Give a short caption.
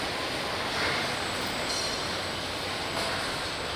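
Car assembly line ambience: a steady mechanical rumble and low hum from the production-line machinery and industrial robots.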